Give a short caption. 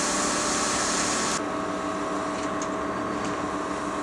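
Steam locomotive 241P17 standing under steam: a steady hum carrying several held tones.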